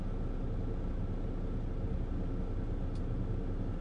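Steady low rumble of an idling truck engine heard inside the sleeper cab, with one faint tick about three seconds in.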